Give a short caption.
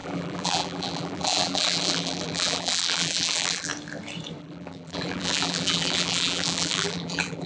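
Crisp deep-fried spring roll wrappers crunching and crackling in a dense run of crackles.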